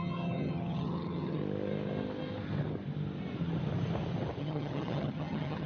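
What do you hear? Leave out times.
Many motorbikes running together on a street, heard from one riding among them.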